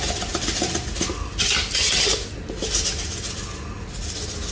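Brown sugar being shaken out of a jar into a pot of spaghetti sauce: granules rustling in the jar and pattering onto the sauce, with light clicks of the jar, in several shakes, the loudest about two seconds in.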